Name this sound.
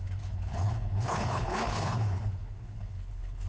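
car engine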